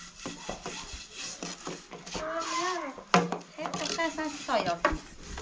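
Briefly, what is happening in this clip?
Household clatter: knocks and rubbing of wooden things and dishes being handled.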